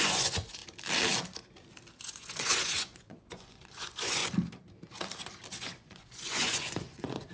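Hook-and-loop (Velcro) straps on a plate carrier being pulled apart, a series of short ripping tears, about seven of them, each under a second.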